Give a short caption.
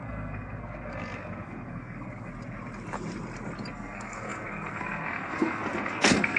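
1982 Chevy Blazer's 6.2 Detroit diesel V8 idling steadily while it warms up after a cold start.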